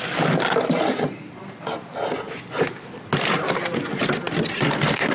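Rustling, clicks and scrapes as an HID headlight kit's ballast, wiring and packaging are handled and pulled out of a cardboard box. Quieter in the middle, busier and loudest in the last two seconds.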